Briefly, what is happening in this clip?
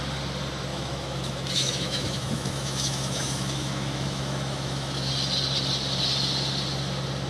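Kobelco SK140 crawler excavator's diesel engine running steadily while the machine swings and works its hydraulics.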